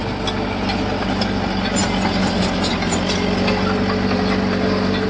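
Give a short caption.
Heavy construction machine's engine running steadily.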